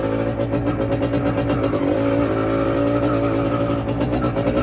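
Yamaha DT two-stroke motorcycle engine running at a steady pitch under way, heard from on the bike.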